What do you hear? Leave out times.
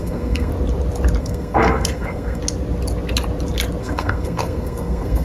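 A standard poodle puppy gnawing on a chew stick: faint, repeated crunching and clicking of teeth on the stick.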